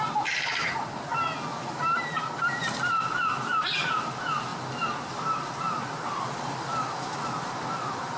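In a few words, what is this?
magpie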